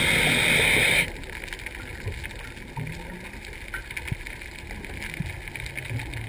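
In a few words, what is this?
diver bubbles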